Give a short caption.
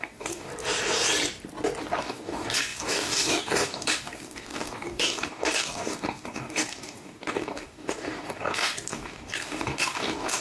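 Close-up crunching of crispy fried chicken drumsticks being bitten and chewed: irregular crisp crunches of the fried coating, with wetter chewing between bites.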